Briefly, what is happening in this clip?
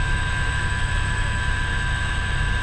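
Aérospatiale Alouette II helicopter in flight, heard from inside the cockpit: a steady turbine whine with several high tones over the low rumble of the rotor and engine.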